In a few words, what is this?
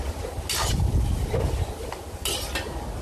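spatula on wok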